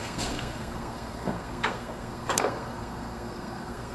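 A few short knocks and scrapes of a plastic fuel pump sending unit being twisted and pulled loose in the opening of a McLaren MP4-12C fuel tank, a stiff, tight fit; the loudest comes about two and a half seconds in.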